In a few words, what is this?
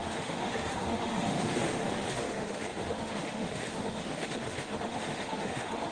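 train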